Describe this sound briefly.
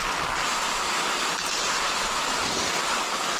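Cross-country skis gliding and scraping over a groomed snow trail, a steady hiss broken by irregular clicks of ski poles planting, with low rumbles of wind on the microphone.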